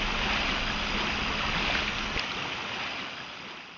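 Steady outdoor ambience of lapping lake water and light wind, a soft even hiss that drops abruptly a little past two seconds in and then fades away.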